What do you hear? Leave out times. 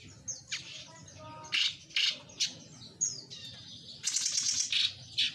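A caged jenggot mini songbird singing in loud, high-pitched chattering phrases and rapid trills, phrase after phrase with short gaps between.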